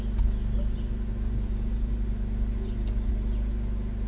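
A steady low mechanical hum, with two faint clicks, one about half a second in and one about three seconds in.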